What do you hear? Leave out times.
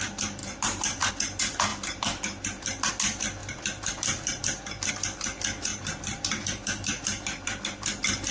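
Metal fork beating eggs in a ceramic bowl, clicking against the bowl in a quick, even rhythm.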